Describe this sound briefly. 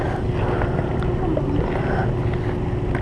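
Steady low rumble of wind noise on the microphone, with a few faint soft clicks.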